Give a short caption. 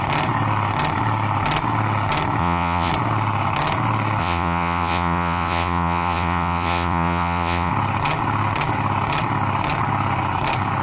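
Scania 144 V8 truck drives past loudly through its open exhaust.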